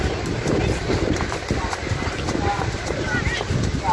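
Distant voices of players and spectators calling briefly across a football pitch during play, over a steady low rumble, with a few sharp knocks.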